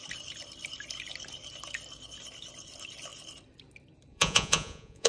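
A metal teaspoon swishing in a pot of broth with faint watery drips and splashes, rinsing the last of the chicken bouillon base off the spoon. About four and a half seconds in come several sharp clinks of the spoon against the stainless steel pot.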